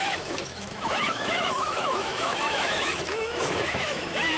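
Electric motor and geared drivetrain of an RC scale rock crawler (Traxxas TRX-4 Land Rover Defender) whining as it crawls over rocks. The pitch rises and falls repeatedly with the throttle.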